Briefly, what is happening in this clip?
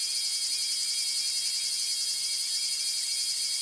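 A steady, shrill high-pitched whine of several tones held together, with a fainter wavering tone beneath it.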